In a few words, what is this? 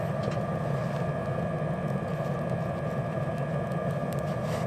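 campfire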